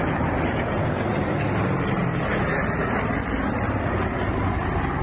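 Piston engines of WWII warbirds, a four-engine bomber and a single-engine fighter, drone steadily overhead. A brief sharp click comes near the end.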